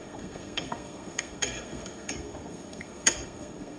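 A metal ladle clinking lightly against a ceramic mixing bowl while cake batter is scooped out: a few faint, scattered knocks, the sharpest about three seconds in.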